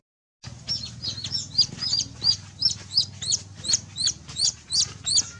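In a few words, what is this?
chick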